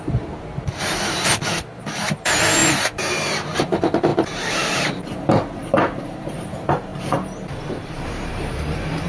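Cordless drill/driver driving a screw into plywood, heard faintly, followed by a few sharp knocks of wood being handled.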